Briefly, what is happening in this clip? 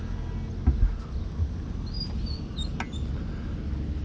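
Wind buffeting an outdoor microphone as a steady low rumble.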